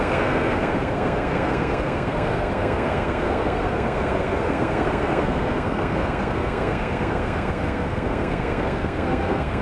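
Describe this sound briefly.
Steady rushing wind noise on a helmet-mounted microphone whose lost windsock has been replaced with a makeshift piece of ShamWow, over the engine and road noise of a Honda ST1300 motorcycle cruising at road speed.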